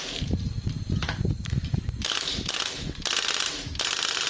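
Airsoft guns firing several rapid bursts of clicking shots, the longest near the end, with low thumps and knocks in the first couple of seconds.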